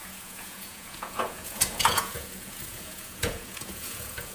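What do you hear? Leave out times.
Boiled rice being stirred and tossed with scrambled egg in a frying pan: irregular scrapes and knocks of the spatula against the pan over a steady low sizzle of frying.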